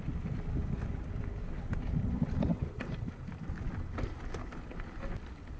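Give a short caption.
Mountain bike descending a loose dirt trail: a steady low rumble of wind buffeting the camera microphone and tyres rolling over dirt, with many sharp clicks and knocks from the bike rattling over the rough ground.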